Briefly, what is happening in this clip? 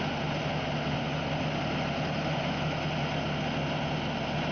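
Ambulance engine idling with a steady, even drone.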